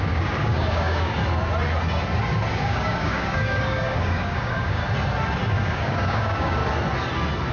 inside a big store in the manga department movie and game automats sounds everywhere
international city scapes - social ambiences